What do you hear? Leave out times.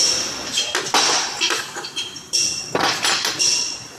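Hand tools and steel suspension parts clinking and knocking in a long series of short metallic strikes, each with a brief high ring.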